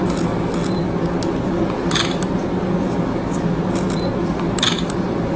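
Sharp metallic clicks of suturing instruments (needle holder and scissors) over a steady background hiss, the two loudest about one and a half and four and a half seconds in, with a few fainter ticks between.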